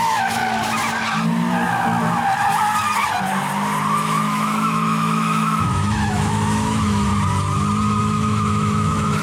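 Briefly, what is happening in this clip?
Miata-swapped VW Rabbit pickup drifting, its Mazda Miata four-cylinder engine running hard under continuous rear tire squeal that wavers up and down in pitch.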